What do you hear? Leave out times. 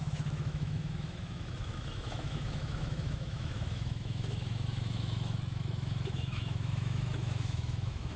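Road vehicles' engines running at a level crossing.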